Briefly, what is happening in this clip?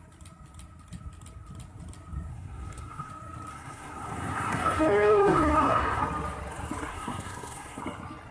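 GE CC201 diesel-electric locomotive hauling a train of coaches approaching and passing close by.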